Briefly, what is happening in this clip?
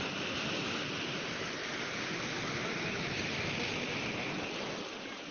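Sea surf washing over rocks.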